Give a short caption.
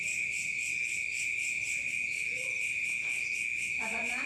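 Night chorus of crickets.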